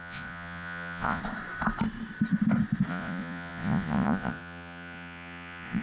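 Feet knocking and clunking on the rungs of a wooden ladder leaned against a boat hull as someone climbs down it: a run of uneven knocks over about three seconds, then a couple more near the end, over a steady low hum.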